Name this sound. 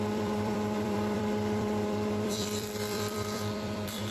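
spindle moulder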